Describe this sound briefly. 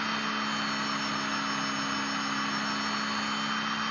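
Bench drill press motor running at a steady pitch while small holes are drilled around the edge of a small wooden disc.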